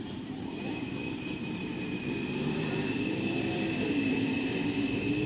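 A motor droning with a thin high whine above it, its pitch wavering a little and dipping then rising about two-thirds of the way through.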